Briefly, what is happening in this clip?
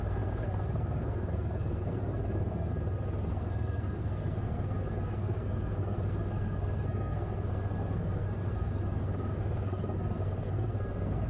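Helicopter engine and main rotor running steadily on the ground before takeoff, heard from inside the cabin: a loud low rotor drone under a steady high whine.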